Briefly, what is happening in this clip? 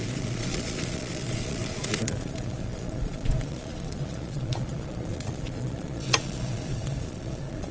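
Chicken sizzling as it cooks over charcoal.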